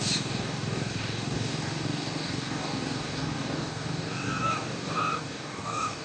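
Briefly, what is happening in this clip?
Baby long-tailed macaque crying.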